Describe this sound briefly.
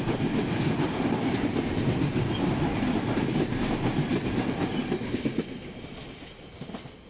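Container freight train rolling past close by, its flat wagons loud and steady on the rails.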